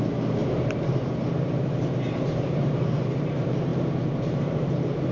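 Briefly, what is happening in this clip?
Cummins ISL inline-six diesel of an Orion VII Next Generation transit bus running under way, heard inside the passenger cabin as a steady drone with road noise, its engine note shifting up and down a few times.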